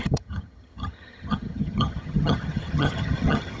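A pig giving a run of short, repeated grunts, about three or four a second, that starts about one and a half seconds in. A single sharp click comes shortly after the start, followed by a brief near-silent gap.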